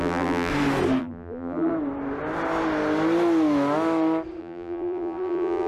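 Porsche 992 GT3's 4.0-litre naturally aspirated flat-six driven hard on a track, the engine note rising and falling with throttle and gear changes. It dips briefly about a second in and again about four seconds in, then climbs strongly to its loudest near the end and cuts off suddenly.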